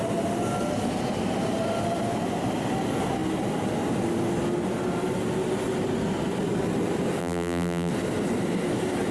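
JR Central 313 series electric train pulling out and picking up speed, its inverter-driven traction motors giving slowly rising whines over a steady rumble of wheels on rail.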